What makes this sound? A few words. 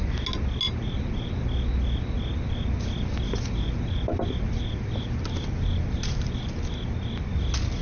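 cricket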